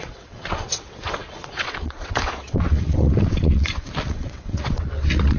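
Hikers' footsteps crunching on loose volcanic gravel and scree at an irregular walking pace. Wind buffets the microphone, growing louder about two and a half seconds in.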